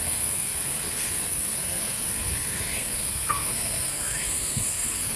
馬璘窟, 土地公廟, Puli, Taiwan - 土地公廟
Zoon H2n (XY+MZ) (2015/09/08 008), CHEN, SHENG-WEN, 陳聖文